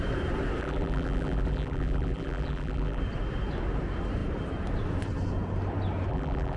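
Busy city street ambience: a steady rumble of traffic with a low hum.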